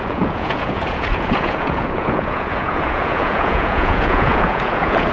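Shallow sea water washing and lapping over a rocky shore, with wind buffeting the microphone as a low rumble; the rush slowly grows louder.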